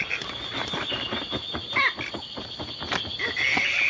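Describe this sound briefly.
Tropical rainforest night chorus: many frogs calling in short, repeated notes over a steady, high, pulsing insect trill.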